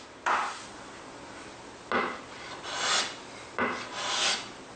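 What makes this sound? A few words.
woodworking hand tool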